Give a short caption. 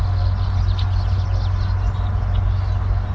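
Small birds chirping over a steady low rumble.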